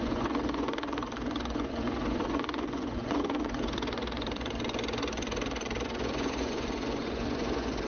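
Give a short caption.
Small lathe running steadily, its electric motor humming as it spins a wooden workpiece.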